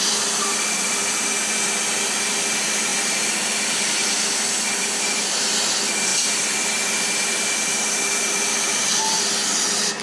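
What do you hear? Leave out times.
Fraxel skin-resurfacing laser running during treatment.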